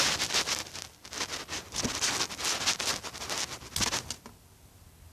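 Small pruning shears working in a pyracantha bonsai: leaves and twigs rustle with small clicks, then one sharp snip about three and a half seconds in as the top shoot is cut off.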